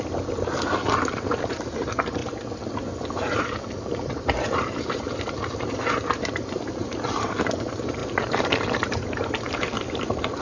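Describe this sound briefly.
Pot of cassava-leaf soup boiling vigorously, a steady bubbling with red palm oil on its surface.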